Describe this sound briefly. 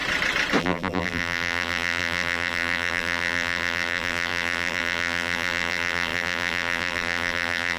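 Band sawmill running steadily with an even machine hum.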